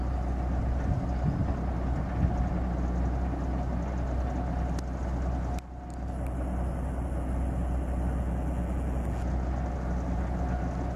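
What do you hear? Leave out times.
A large crawler crane's engine idling steadily.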